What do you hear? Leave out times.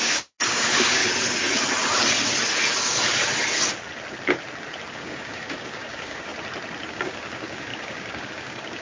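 Homemade belt sander abrading thin wooden strips pressed against the moving belt: a loud, even sanding hiss in long spells, with quieter stretches between.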